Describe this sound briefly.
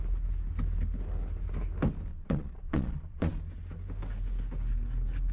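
Steady low rumble of a motor vehicle.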